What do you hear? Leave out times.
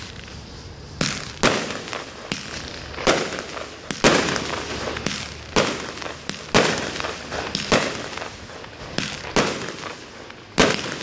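A 500-gram, 25-shot consumer firework cake (Cutting Edge Fireworks' Holy Cow) firing.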